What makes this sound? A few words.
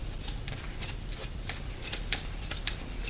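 playing cards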